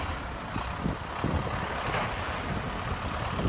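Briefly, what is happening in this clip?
Road traffic: cars passing close by on a slushy road over a steady running engine.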